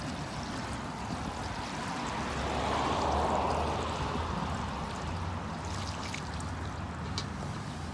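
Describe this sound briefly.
Water poured slowly from a small metal bucket, splashing onto pervious concrete and soaking straight into the porous slab, as in a rough ASTM C1701 infiltration test. Passing road traffic swells and fades behind it.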